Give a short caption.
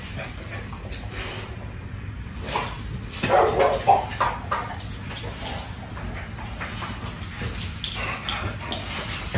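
Two American bully pit bulls play-fighting.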